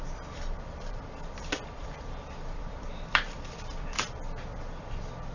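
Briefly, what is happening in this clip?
Trading cards being handled and set down, with about four short light clicks and taps.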